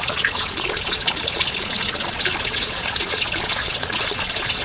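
Garden pond water feature: water trickling steadily down a rock into the pond, with small splashes scattered through.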